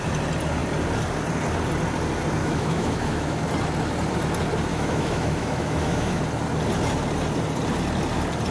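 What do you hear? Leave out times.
Deutz-Fahr Agrolux 80 tractor's diesel engine running steadily under load, driving a Sakthiman Tusker rotavator through banana stalks.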